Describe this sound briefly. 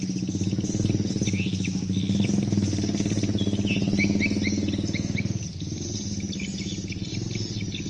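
A flock of swiftlets giving dense, rapid high twittering chirps throughout.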